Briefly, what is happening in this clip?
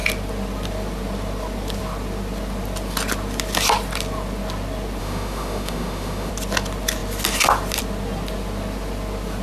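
Glossy tarot cards being laid on a table by hand: short light taps and slides in three brief clusters as cards are set down, over a faint steady hum.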